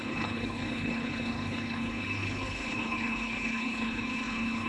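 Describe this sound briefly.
Radio-controlled model helicopter's motor and rotor running steadily, picked up close by its onboard camera, the pitch shifting slightly now and then.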